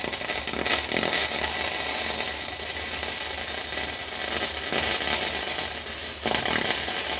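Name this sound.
welder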